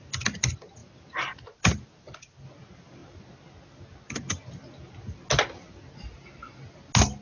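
Computer keyboard keystrokes: a handful of separate clicks with long pauses between them, the sharpest one near the end.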